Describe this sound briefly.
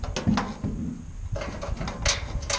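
Irregular metallic clicks and clinks of J-hook mounting hardware being handled and fitted against an aluminum diamond-plate truck toolbox and bed rail.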